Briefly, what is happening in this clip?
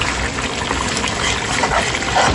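Mutton cooking in a pot in its own juices and milk.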